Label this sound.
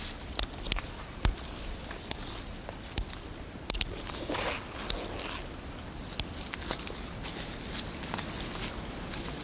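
footsteps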